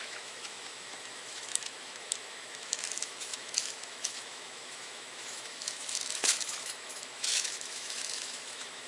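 Handbag being rummaged through as a paper napkin is put away: scattered soft rustles and small clicks and clinks from the bag and its contents, over faint steady background hiss.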